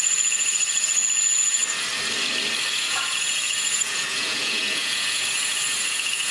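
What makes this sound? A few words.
metal lathe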